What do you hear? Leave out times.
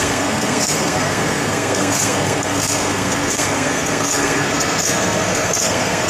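Automatic bottle labeling, collating and film-wrapping machinery running with a steady mechanical hum.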